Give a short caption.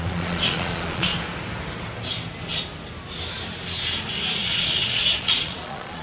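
Steel timing chain clinking and rattling in irregular short clicks as it is fed by hand over the sprockets and guides of a Toyota 1GD-FTV diesel engine, over a low steady background hum.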